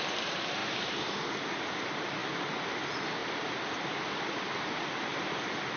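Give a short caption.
Steady rushing of a shallow, rocky river.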